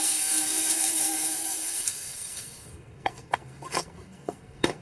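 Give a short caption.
Angle grinder running under load, its disc grinding on a steel shock absorber body with a steady whine.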